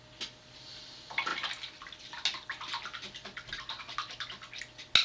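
A face-painting brush being rinsed in a cup of water: a quick run of swishing and clinking against the cup, then one sharp tap near the end.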